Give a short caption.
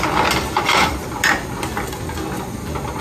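Hot glass canning jar lifted out of water with a metal jar lifter, water running off it.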